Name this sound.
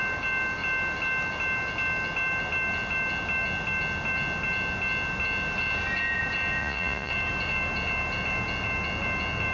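train bell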